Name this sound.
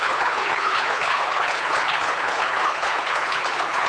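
applause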